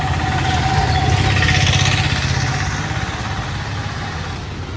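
A motor vehicle's engine passing close by, growing louder to a peak about two seconds in, then fading away.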